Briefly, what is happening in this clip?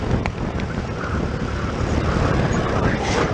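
Go-kart engine running at speed, heard from an onboard camera and mixed with wind noise on the microphone.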